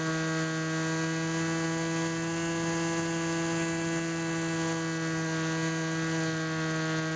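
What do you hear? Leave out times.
Electric motor and propeller of a HobbyKing Bix3 RC plane running at a steady throttle, heard close to a camera mounted on the plane: a constant buzzing whine that wavers slightly in pitch a couple of times.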